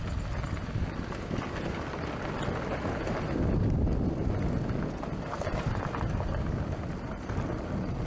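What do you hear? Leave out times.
Fat tyres of an electric recumbent trike rolling over a gravel and dirt trail at about 17 to 20 km/h, with wind buffeting the microphone.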